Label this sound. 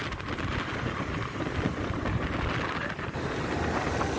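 wind noise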